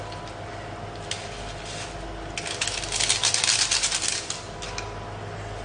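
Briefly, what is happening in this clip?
A cleaver scraping chopped onion off a wooden cutting board into a pot of hot broth.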